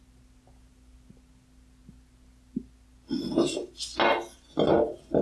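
A finned metal heat sink from an LED headlight being handled and moved about on a wooden workbench. It is quiet at first, then about two and a half seconds in comes a scrape of metal rubbing on wood, followed by a few short knocks and scrapes.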